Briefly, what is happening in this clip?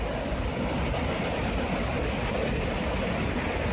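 Water pouring over the stepped overflow of a mortar-laid stone arch dam and churning through the rocky river below, a steady rushing roar.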